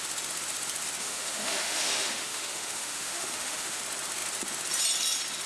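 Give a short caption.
Modular plastic belt conveyor with a roller sorting section running steadily.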